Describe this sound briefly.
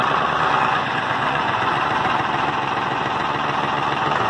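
A few faint clicks at the controls.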